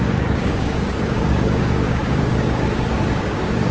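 Steady low hum and hiss of background noise, with no distinct event.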